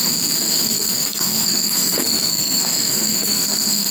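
Crickets chirring in a steady, high-pitched chorus.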